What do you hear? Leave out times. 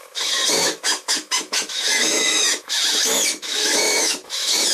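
Cordless drill driving screws into the wooden table frame in many short trigger bursts, its motor whine rising and falling as each screw runs in and seats.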